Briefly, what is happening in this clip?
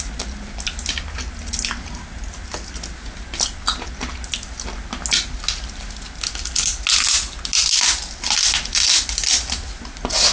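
Steamed snow crab picked apart by hand close to the microphone: crackling of shell and tearing of meat, mixed with chewing.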